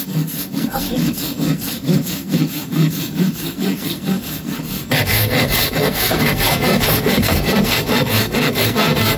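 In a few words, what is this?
handsaw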